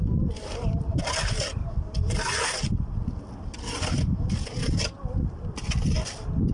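Long-handled metal hand tool scraping and digging at sand and rubble against a grave's concrete base, in a series of rough, separate strokes about once a second.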